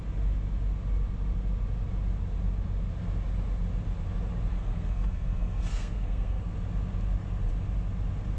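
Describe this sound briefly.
Semi-truck diesel engine running as the truck rolls slowly, heard from inside the cab as a steady low rumble.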